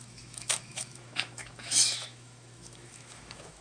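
Pink glitter slime being kneaded and squeezed by hand in a glass bowl, giving about half a dozen short wet pops and squelches, the loudest about two seconds in.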